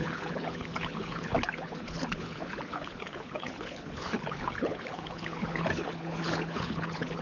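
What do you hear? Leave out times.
Packraft paddle strokes on calm water.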